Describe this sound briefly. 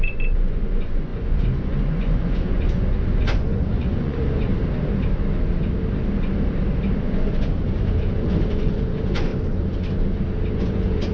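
Volvo B7R diesel bus on the move, its inline-six engine and ZF automatic gearbox making a steady low rumble with a thin, wavering whine. Scattered clicks and rattles run through it.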